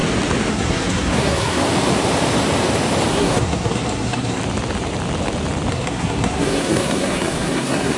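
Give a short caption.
Heavy rain pouring down over a flooded park stream rushing bank-full, a steady hiss of rain and running water that shifts slightly in tone a few times.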